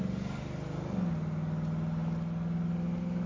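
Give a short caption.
A 1972 Camaro's 350 V8 with headers, heard from inside the cabin while driving.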